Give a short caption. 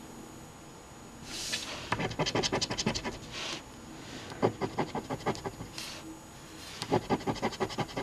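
Coin scraping the latex coating off a paper scratch-off lottery ticket.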